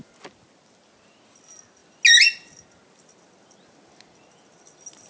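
Toy poodle giving a single short, high-pitched yelp about two seconds in, amid faint shuffling of dogs on dirt.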